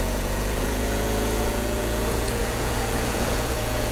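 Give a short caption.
BMW R 1250 GS Adventure's boxer-twin engine running at an easy, even pace while riding, its note rising and falling gently, under heavy wind rumble on the helmet microphone.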